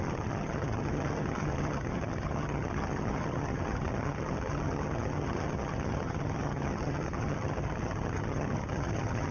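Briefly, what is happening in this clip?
Loud, steady wind noise on the microphone of an action camera clamped to the outside of a moving Honda Integra Type R, mixed with tyre and road noise, with no engine note standing out.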